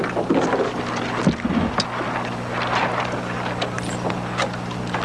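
Wind buffeting a camcorder microphone on open water over a steady low hum, with scattered sharp clicks and knocks and a few louder gusts.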